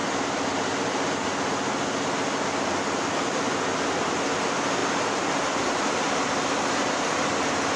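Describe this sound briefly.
A long row of multi-head industrial embroidery machines running: a loud, steady mechanical din.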